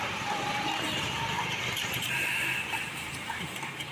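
Street traffic from a rickshaw ride: a car's engine running steadily close by, with scattered clicks and street noise around it.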